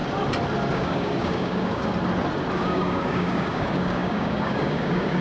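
Tomorrowland Transit Authority PeopleMover car running along its track, driven by linear induction motors in the track: a steady running noise of the moving train with a low hum underneath.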